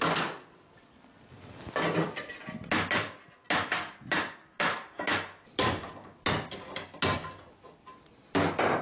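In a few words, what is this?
hammer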